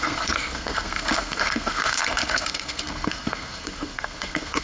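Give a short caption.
Irregular light clicks, taps and rustles of handling and movement, with no saw motor running.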